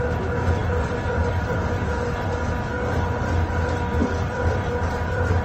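Steady low mechanical hum with a faint constant whine, from the rod break-test rig's motor slowly loading a swimbait rod blank.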